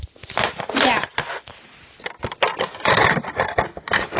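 Handling noise from the recording phone being moved about and set down: a series of sharp knocks, taps and rubbing, thickest near the end.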